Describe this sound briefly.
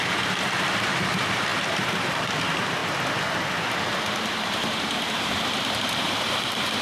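OO-scale model trains running on the layout's track: a steady rushing hiss of wheels and motors.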